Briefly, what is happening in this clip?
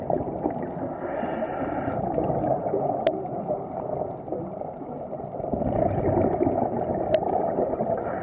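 Scuba diver breathing through a regulator underwater.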